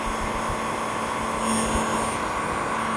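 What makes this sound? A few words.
heat gun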